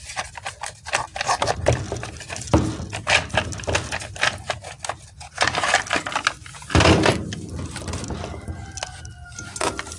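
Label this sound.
impact driver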